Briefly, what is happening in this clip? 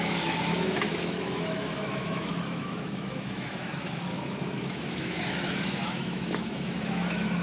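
A steady low engine-like drone, with a few sharp metallic clinks of hand tools against the floor and parts.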